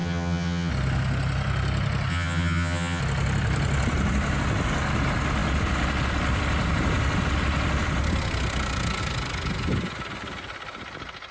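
John Deere 5300 tractor's diesel engine running steadily as the tractor drives along. About ten seconds in, the engine note cuts off and the sound falls away.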